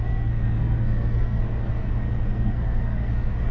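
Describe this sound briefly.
Mercedes-Benz bus driving at a steady speed, heard from the cab: a constant low engine drone with tyre and road noise, and a thin steady high whine above it.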